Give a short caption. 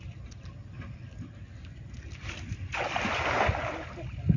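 River water sloshing and splashing.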